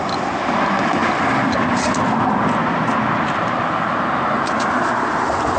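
Passing motor vehicle: tyre and engine noise swelling about half a second in and easing off, over a steady background hum, with a few faint clicks.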